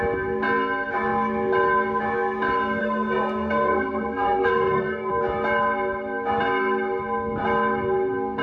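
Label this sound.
church bell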